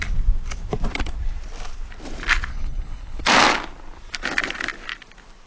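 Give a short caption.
Plastic buckets and lids knocking and clicking as they are handled, with handfuls of horse feed pellets dropped into a plastic bucket.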